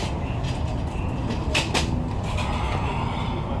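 Two sharp clicks a quarter second apart, just before the middle, from keystrokes on a laptop keyboard, over a steady low background rumble.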